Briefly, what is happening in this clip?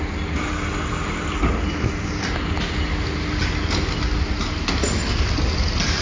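Speed chain conveyor lines running, with steel fixture pallets riding on the chains: a steady mechanical rumble and rattle with frequent small clicks throughout.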